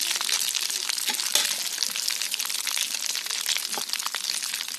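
Small fish frying in hot oil in a kadai: a steady, dense sizzle and crackle of spitting oil.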